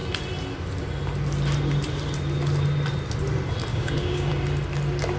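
Hand beating a thick gram-flour batter in a bowl: wet squelching and slapping with scattered soft clicks, over a low steady hum.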